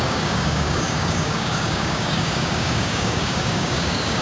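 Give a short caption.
Steady low rumble with an even hiss: road traffic noise.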